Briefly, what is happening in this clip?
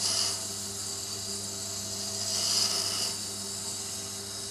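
Tormek T7 wet sharpener's motor humming steadily while a Buck folding knife's edge is ground on the water-cooled stone, dressed to 1000 grit, making a hissing scrape.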